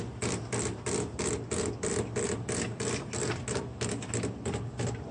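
Chain hoist lowering a BMW N20 engine into the engine bay, clicking steadily about three times a second as the chain pays out.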